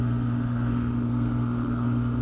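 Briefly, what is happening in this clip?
Steady low electrical hum from the workbench equipment.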